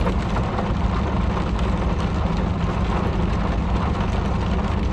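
Steady low engine hum and road noise inside a car's cabin.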